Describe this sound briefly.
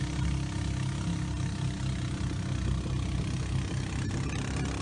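Narrow wooden tour boat's motor running steadily at cruising speed, with a constant high hiss over the engine drone.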